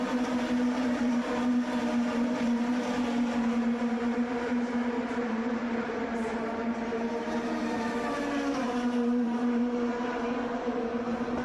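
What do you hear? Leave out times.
A pack of IndyCars running at speed through the corner, many twin-turbo V6 engines overlapping in one loud, continuous sound.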